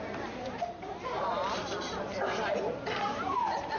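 Indistinct, overlapping chatter of children's and adults' voices.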